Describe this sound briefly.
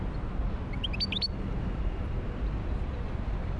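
A caged wild-caught European goldfinch singing: rapid, high twittering phrases with fast trills, in bursts broken by short pauses.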